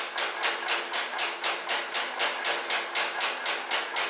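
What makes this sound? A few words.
punching press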